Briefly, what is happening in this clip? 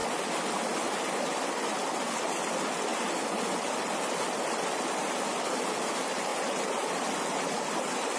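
Flowing water running in a steady, unbroken rush, with little deep rumble.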